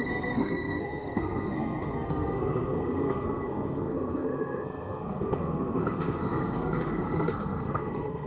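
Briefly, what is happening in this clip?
Indian Railways passenger coaches rolling past close by: a steady rumble of steel wheels on the rails, with sharp clicks over the rail joints and a thin, high wheel squeal that comes and goes.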